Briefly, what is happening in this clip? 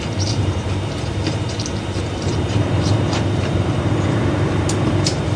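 A person eating fried noodles close to the microphone: chewing and slurping mouth sounds with scattered small clicks, over a steady low hum.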